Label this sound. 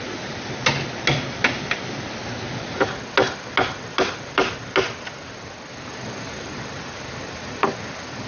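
bamboo strikes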